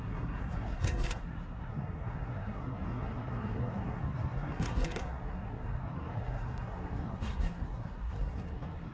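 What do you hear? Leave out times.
Steady low road and engine rumble inside a moving car's cabin.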